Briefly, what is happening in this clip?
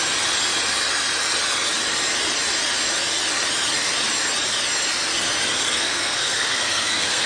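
Handheld hair dryer blowing steadily on one setting, a continuous airy rush with a faint high whine.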